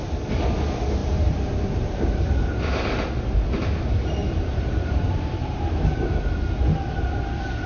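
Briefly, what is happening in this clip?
TTC T1 subway car running on the rails with a steady low rumble as it slows into a station.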